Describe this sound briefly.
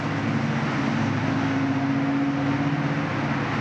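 Class 55 Deltic diesel locomotive D9009's twin Napier Deltic two-stroke engines running loud and steady as it pulls away from the platform.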